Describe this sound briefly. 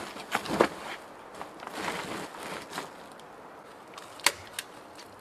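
Hand tools working timber.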